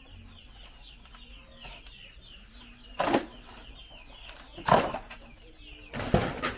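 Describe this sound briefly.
Chickens calling with many quick, high chirps, broken by sharp knocks at irregular intervals.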